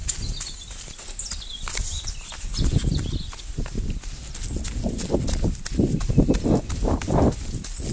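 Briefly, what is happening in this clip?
Running footsteps on a dirt trail in a quick, steady rhythm, picked up by a body-worn camera, with louder low bursts now and then.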